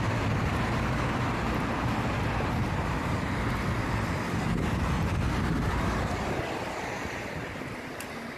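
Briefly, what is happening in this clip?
Road traffic on a wet city road: vehicles passing with tyre hiss and engine rumble.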